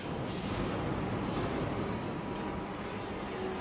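Car body assembly line machinery running: a steady mechanical din from the robots and clamping fixtures, broken by a few short, sharp hisses.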